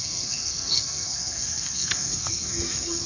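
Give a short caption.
Steady, high-pitched chorus of insects such as crickets.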